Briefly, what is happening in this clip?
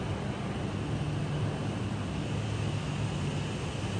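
E5 and E6 series Shinkansen trains moving slowly through a station.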